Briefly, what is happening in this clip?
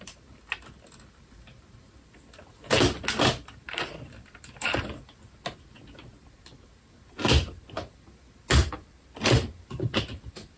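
Plastic LEGO bricks being handled and pressed together: scattered sharp clicks and knocks and short bursts of clatter.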